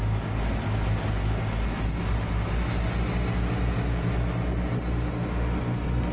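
The motor of an open tour boat running steadily at cruising speed, a low, even drone. Wind buffets the microphone and water rushes past the hull.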